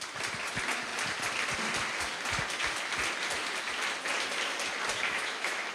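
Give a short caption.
Audience applauding.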